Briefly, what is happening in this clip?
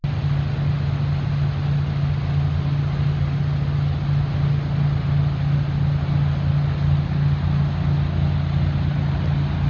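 Boat engine running steadily.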